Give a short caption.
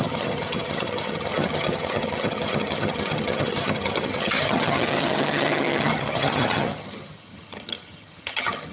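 Juki UX8 computerized sewing machine stitching through a thick stack of folded fabric layers.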